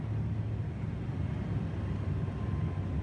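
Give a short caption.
Cabin noise of a high-wing airliner on final approach: a loud, steady low drone with thin engine whines that slowly fall in pitch.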